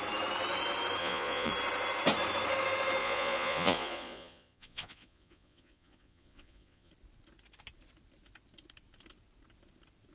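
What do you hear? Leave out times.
Bench mill-drill spindle switched on.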